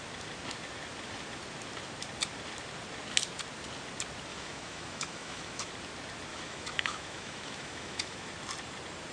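Crisp, sharp clicks and snaps, one every second or so and irregular, from crunching and tearing fresh lettuce leaves, over a steady faint hiss.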